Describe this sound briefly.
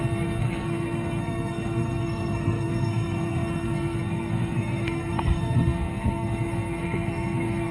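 Mil Mi-8 helicopter in flight, heard inside the cabin: its twin turboshaft engines and main rotor make a dense low rumble with a strong steady hum and several steady high whining tones.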